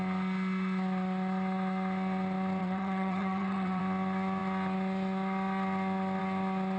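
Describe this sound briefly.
Engine of a 40-size R/C trainer plane heard up close from a camera mounted beside it: a steady, high-pitched buzz at high throttle.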